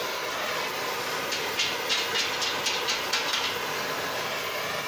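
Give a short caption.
Oxy-fuel cutting torch flame hissing steadily as it heats a wrapped steel collar of round bar, with runs of hammer taps on the hot steel.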